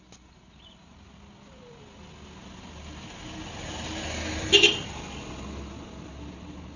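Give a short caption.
A road vehicle passes by.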